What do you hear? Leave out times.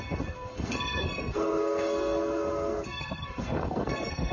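Steam locomotive #90's whistle sounds the grade-crossing signal, a chord of several notes: two long blasts, a short toot and a final long blast.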